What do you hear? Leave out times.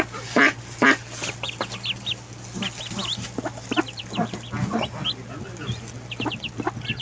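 Mallard ducklings peeping: many short, high chirps in quick clusters as they huddle against their hen.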